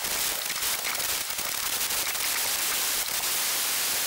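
Loud hiss and crackle of static on a wireless camera's radio link as its signal breaks up, settling into a steadier hiss near the end.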